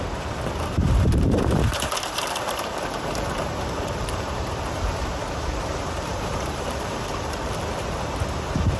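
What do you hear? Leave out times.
Steady rain heard from behind a rain-streaked window pane.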